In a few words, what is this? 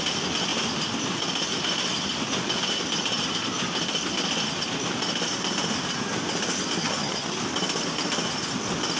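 train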